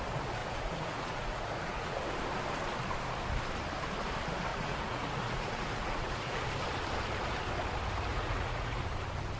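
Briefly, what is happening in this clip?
A forest stream running with a steady rushing sound.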